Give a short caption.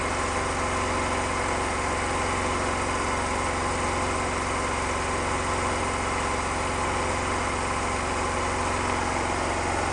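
Rix SA6 three-stage, oil-free scuba air compressor, driven by a 5 hp single-phase electric motor, running steadily with an even rapid pulsing from its pistons.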